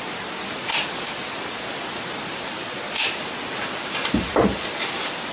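Two sharp snips of scissor blades closing as buttonholes are cut open in fabric, about a second and three seconds in. Near the end, softer rustling and knocking as the fabric piece is handled.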